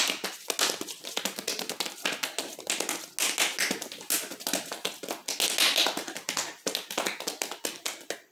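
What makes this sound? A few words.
hand clapping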